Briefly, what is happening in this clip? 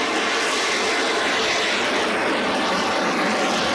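Military fighter jet flying low.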